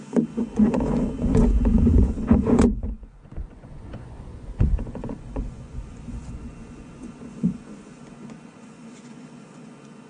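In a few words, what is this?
aircraft engine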